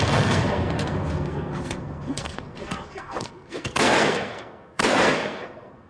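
Two gunshots about a second apart, each sharp crack followed by an echoing tail, coming after a dense mix of background sound has faded away.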